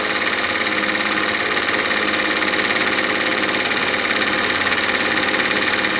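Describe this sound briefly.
Jensen 25G toy steam engine running steadily under live steam in reverse, belt-driving its small generator.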